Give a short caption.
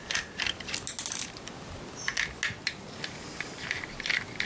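Small screwdriver working the tiny casing screws out of a Flip Ultra camcorder: a run of light clicks and scrapes of metal on metal and plastic.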